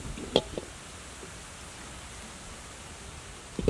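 Eggs being set down in a metal basin: a few light, sharp clicks of eggshell against shell and metal, about half a second in and again near the end, over a steady hiss.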